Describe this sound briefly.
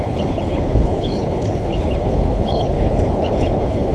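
Steady low rushing noise of wind on the microphone, with many short bird calls scattered through it: chirps and squawks.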